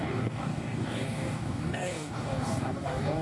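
A man talking over a steady low rumble of motorcycle engines running in the background.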